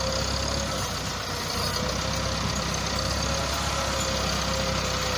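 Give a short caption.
Massey Ferguson 385 tractor's four-cylinder diesel engine running steadily under load as it pulls a fully loaded wood trolley, growing a little louder as it approaches.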